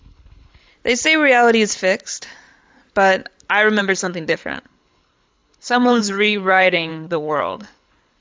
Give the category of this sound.
Speech > Solo speech